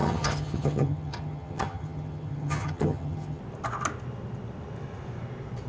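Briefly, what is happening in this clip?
Hard plastic parts being handled and knocked against each other and the tabletop.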